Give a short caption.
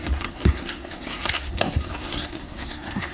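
Play paper money being handled and counted, rustling, with scattered light clicks and taps at a plastic toy cash register drawer.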